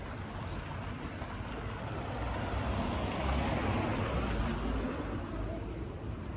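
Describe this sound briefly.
Road traffic on a wide city avenue.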